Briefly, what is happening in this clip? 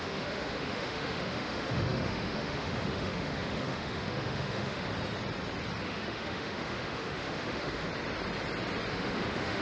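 Heavy monsoon rain pouring steadily, a dense even hiss of rain on a flooded road, with traffic driving through the standing water.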